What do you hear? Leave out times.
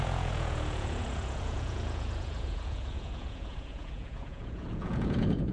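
Light aircraft's piston engine and propeller idling.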